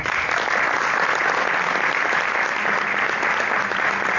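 A room of people applauding: dense, steady clapping from many hands that breaks out suddenly as a speech ends.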